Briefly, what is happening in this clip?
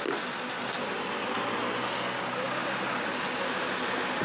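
Off-road vehicle engine running steadily at low speed.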